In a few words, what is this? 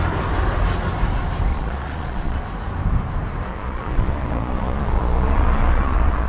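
traffic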